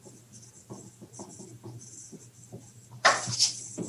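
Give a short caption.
Dry-erase marker writing on a whiteboard: faint, quick scratchy strokes over a low steady hum.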